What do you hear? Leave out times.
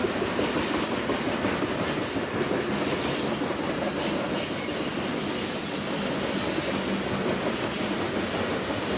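A Canadian Pacific freight train's autoracks and covered grain hoppers roll past, with a steady rumble and clatter of steel wheels on the rails. Faint high wheel squeal comes through now and then.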